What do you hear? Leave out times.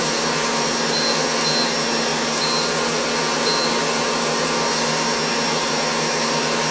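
Stand mixer running steadily, whipping albumin-based egg whites in a steel bowl: an even motor whir with the whisk beating.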